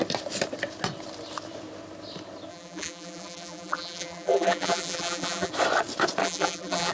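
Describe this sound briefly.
Handling noise from gloved hands working with a plastic oil bottle and a small metal test machine: scattered clicks and knocks.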